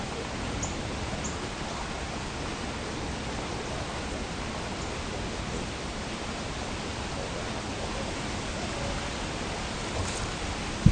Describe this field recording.
Recording made in a park near my house in Toronto.